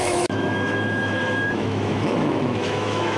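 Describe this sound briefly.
Late model stock cars' V8 engines running at speed on a short oval, several at once, their pitch rising and falling as they lap and pass.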